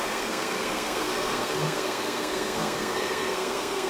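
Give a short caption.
Xiaomi robot vacuum cleaner running steadily: a suction-fan hum with a constant mid-pitched whine, and a couple of faint clicks as it drives across the floor.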